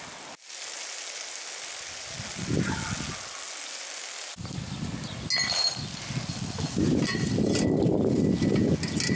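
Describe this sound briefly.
Hot oil sizzling in a stainless steel pot as drops of batter fry.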